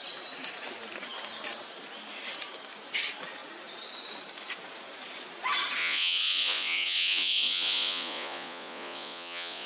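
Insects droning steadily in the forest, two high-pitched bands held without a break. About five and a half seconds in, a louder, harsher high sound swells for around two seconds and fades.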